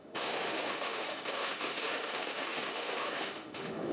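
Rummaging through frozen bags and packages: plastic crinkling and rattling with many small clicks and knocks, starting abruptly a moment in.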